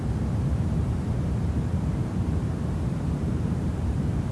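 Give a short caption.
Steady, unchanging noise with most of its weight low down: a deep, even rush with a fainter hiss above it and no clicks, crackles or tones.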